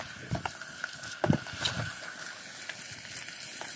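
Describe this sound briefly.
Scattered soft clicks and taps from an onion being peeled and trimmed by hand with a small knife, a few slightly louder, with a small wood fire crackling under a cooking pot.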